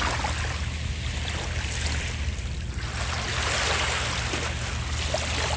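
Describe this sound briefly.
Small waves washing onto a beach.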